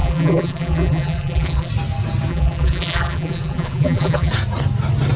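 A bird calling over and over: a short, high, falling chirp about twice a second, with a few sharper calls mixed in, over a steady low hum.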